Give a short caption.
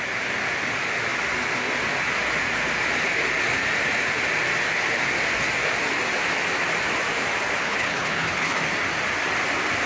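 Three-rail O-gauge model trains running on layout track: a steady rolling whir and hiss of wheels on rail, with no clear tone.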